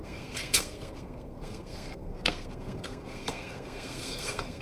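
A person eating tender braised pork head adobo by hand: quiet wet chewing and lip smacking, with a few sharp mouth clicks scattered through.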